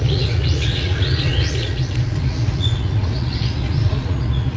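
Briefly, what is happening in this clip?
Steady low outdoor rumble, with small birds chirping in many short calls throughout.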